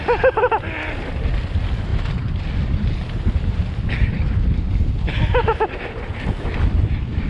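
Wind buffeting the microphone of a helmet camera on a mountain bike riding fast down a dirt trail, with a steady low rumble of tyres and bike rattling. Two short runs of three quick pitched squeaks or whoops cut in, just after the start and about five and a half seconds in.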